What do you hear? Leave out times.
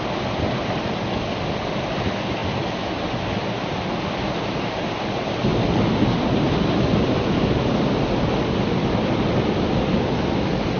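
A fast, high river rushing over a dam wall, almost knee-deep: a steady, loud roar of water.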